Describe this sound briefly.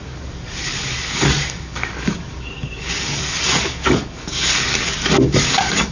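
Thick orange iceberg slime being pressed and kneaded by hand: its hardened crust cracks and crunches, and the slime crackles and pops in short repeated bursts as it is squeezed and folded.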